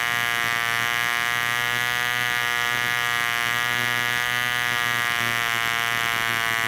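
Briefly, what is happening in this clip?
Super Hurricane 24, a 1940s 0.24 cu in two-stroke spark-ignition model engine, running flat out on a 10x6 propeller with a steady high-pitched buzz.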